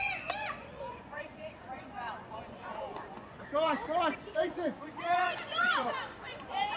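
Players and spectators shouting short, unclear calls across a football field, in several bursts, busiest after the halfway point. Near the start there is a brief high, steady tone.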